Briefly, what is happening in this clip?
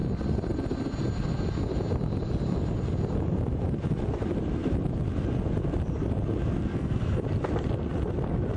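Steady wind rumble buffeting the microphone of a camera riding along on a moving electric bike.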